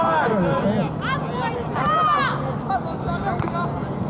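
Several loud, high-pitched shouted calls during open play in a rugby league match, in three short bursts over the first two and a half seconds, over faint outdoor crowd babble.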